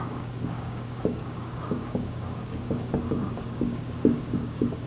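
Dry-erase marker writing on a whiteboard: faint short squeaks and taps of the pen strokes at an uneven pace.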